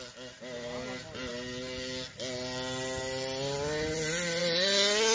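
Small 30.5cc two-stroke gasoline engine of a 1/5-scale RC buggy, blipped in a few quick bursts of throttle, then held open with its pitch climbing steadily for the last three seconds, with a brief lift about halfway.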